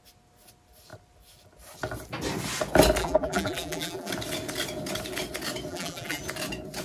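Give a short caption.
Handling noise from a canvas on a round plastic turntable being worked and turned by gloved hands.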